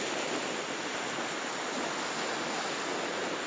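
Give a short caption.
Small waves breaking and washing up a sandy beach: a steady wash of surf.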